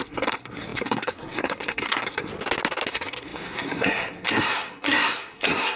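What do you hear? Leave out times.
Hammer tapping on a large socket to drive a roller bearing into a mulcher's bearing housing: a string of irregular sharp metallic knocks.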